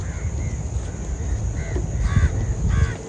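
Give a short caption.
Birds calling over and over.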